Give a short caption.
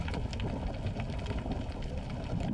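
Scuba diver breathing through a regulator underwater: a short hiss on each inhale.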